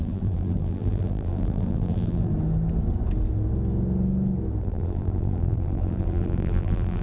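2017 Ford F-150 Raptor's twin-turbo EcoBoost V6 pulling the truck along, heard from inside the cab as a low rumble. The engine note climbs in pitch and drops back just before four and a half seconds in, as the ten-speed automatic shifts up.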